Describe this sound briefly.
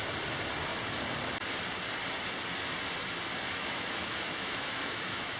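Tall waterfall falling free from a rock cliff, heard close up in its spray: a steady, even rush of falling water.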